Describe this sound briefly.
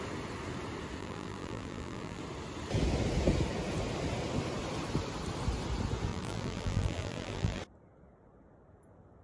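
Wind buffeting the microphone and sea surf washing on the shore, over a run of short outdoor clips cut together.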